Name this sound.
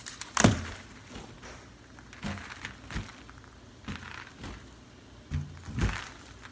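balloon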